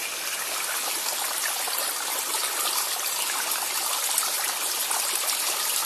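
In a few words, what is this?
spring water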